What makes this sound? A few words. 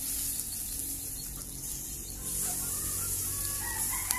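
rooster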